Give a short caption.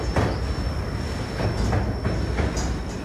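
Narrow-gauge train cars rolling over the track, with a steady low rumble and irregular wheel clatter.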